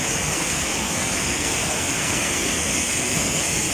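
Shallow rocky mountain stream running steadily over stones, a constant rush of water.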